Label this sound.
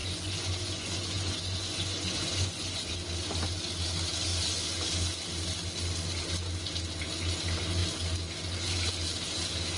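frying steak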